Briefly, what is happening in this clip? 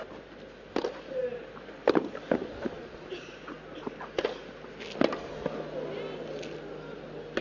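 Tennis rallies on a grass court.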